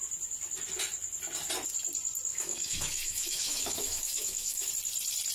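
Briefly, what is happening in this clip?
Boondi batter frying in hot oil in a metal kadai.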